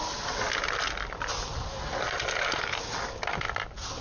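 Straw hand broom sweeping across a hot iron griddle, pushing sand-roasted chickpeas off into a tin tray: several brushing strokes about a second apart with the chickpeas clattering onto the metal. The chickpeas are done roasting and are being taken off before they burn.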